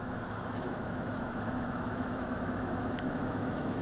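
Mercedes-Benz Citaro C2 city bus idling at a standstill: a steady engine rumble with a low, even hum. A faint click comes about three seconds in.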